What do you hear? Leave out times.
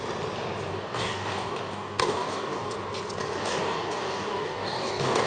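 A tennis ball being struck by rackets and bouncing on an indoor hard court.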